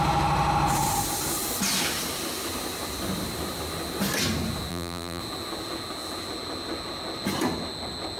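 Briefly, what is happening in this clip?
An eight-head inline piston filling machine running: a steady mechanical hum with scattered sharp clicks and knocks.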